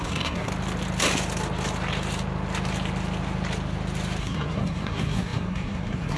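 A steady low mechanical hum with a faint crackling hiss, and a single click about a second in.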